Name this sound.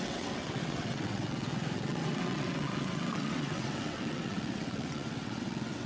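vehicle engine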